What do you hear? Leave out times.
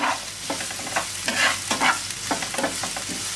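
Chopped onion sizzling as it fries in a few tablespoons of oil in a pan.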